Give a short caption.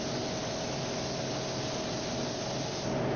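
Gravity-feed spray gun hissing steadily as it sprays single-stage paint.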